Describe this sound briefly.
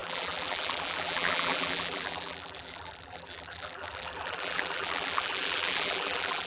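Surf breaking and washing up a beach, two long swells of rushing noise.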